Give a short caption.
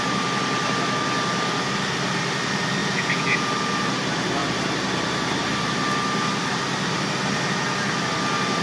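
Fire engines running steadily with their pumps engaged, a constant drone with a thin steady whine over it.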